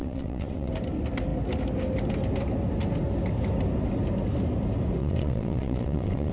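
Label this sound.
airliner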